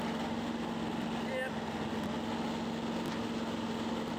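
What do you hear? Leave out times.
John Deere 650 compact tractor's small three-cylinder diesel running hard at open throttle, driving a bush hog rotary cutter through dense overgrowth.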